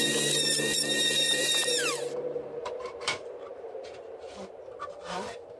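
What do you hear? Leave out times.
Electric random orbital sander running steadily on wood with a high whine and hiss.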